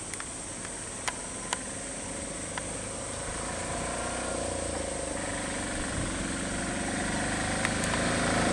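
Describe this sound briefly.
Auto-rickshaw (three-wheeler tuk-tuk) engine approaching, its steady drone growing louder.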